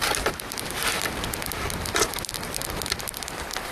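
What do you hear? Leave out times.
A tin can being cut open with a small hand can opener: a string of short, sharp metal clicks and scrapes around the rim, a few of them louder, over a low rumble.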